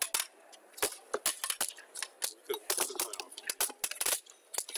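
Backgammon checkers clacking down on the board and against each other as they are moved, a quick, irregular run of sharp clicks.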